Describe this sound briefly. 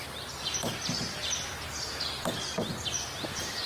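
Irregular mallet blows knocking on the wooden planks of a boat hull under construction.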